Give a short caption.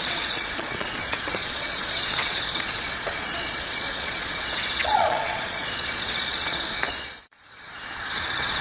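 Insects chirring in forest ambience: a steady, high, pulsing buzz.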